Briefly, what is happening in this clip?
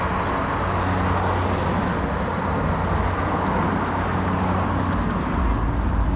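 Street traffic heard from a moving cargo bike: a steady rush of wind and tyre noise with the low hum of a city bus and other vehicles close by.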